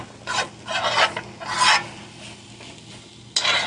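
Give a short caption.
Metal spoon scraping and stirring vegetables around a nonstick skillet during stir-frying, in clusters of quick, irregular strokes with short pauses between them.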